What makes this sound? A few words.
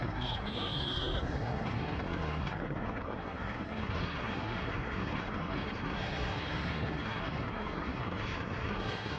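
motorcycle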